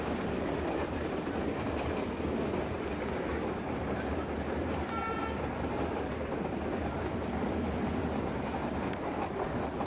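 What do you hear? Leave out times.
Meter-gauge passenger train running steadily, wheels clattering over the rail joints under a continuous rumble.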